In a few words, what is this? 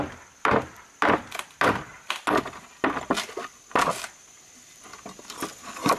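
wood chopping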